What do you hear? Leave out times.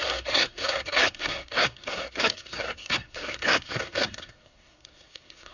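Hand bow saw cutting through a dead branch.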